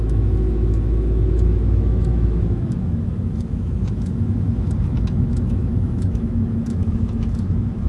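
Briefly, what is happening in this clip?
Car driving, heard from inside the cabin: a steady low rumble of engine and tyre noise.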